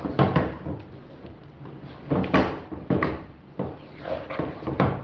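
A spoon beating thick mashed sweet potato in a coated pot, with irregular knocks and scrapes of the utensil against the pot's sides and a soft squelch of the mash.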